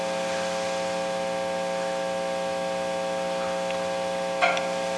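Steady electrical mains hum from an amplified bass guitar setup: a low buzz with many overtones. A brief faint rustle of handling about four and a half seconds in.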